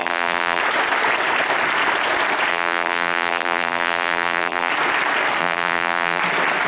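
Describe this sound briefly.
Audience applauding.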